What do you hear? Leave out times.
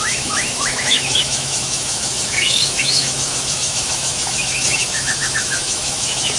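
Several birds calling over a steady high insect drone.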